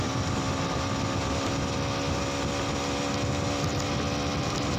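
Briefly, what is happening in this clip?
Modenas NS200's single-cylinder engine running hard at highway speed, its note slowly climbing as the bike gains speed, under heavy wind rush on the microphone.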